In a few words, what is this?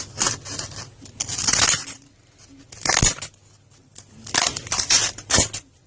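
scissors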